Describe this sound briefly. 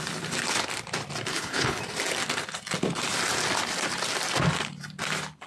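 Plastic courier mailer crinkling as it is cut open with scissors and handled.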